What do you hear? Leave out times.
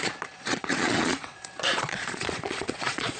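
Cardboard shipping box being opened: flaps pulled apart and scraping, with plastic bubble packing crinkling inside, in a run of rustling bursts and a few sharp clicks.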